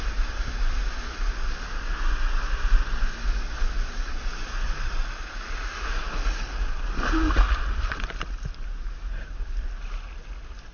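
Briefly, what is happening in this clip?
Water rushing and hissing under a wakeboard being towed at speed, with wind rumbling on the camera's microphone.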